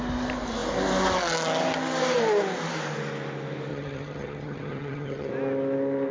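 Mazda MX-5 race car driving past along the straight, its engine note rising as it approaches, loudest about one and a half seconds in, then falling in pitch as it goes by. A fainter, steady engine note follows near the end.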